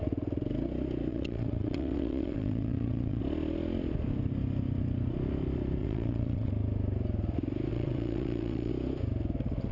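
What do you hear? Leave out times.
Kawasaki KLR650's single-cylinder engine being ridden, its pitch rising and falling again and again with throttle and gear changes.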